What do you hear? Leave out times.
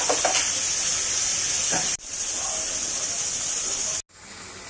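Masala-coated fish steaks frying on a tawa.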